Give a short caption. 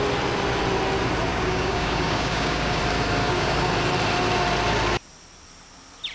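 Outdoor field ambience from several cut-together shots. Steady high insect drone and a low rumble.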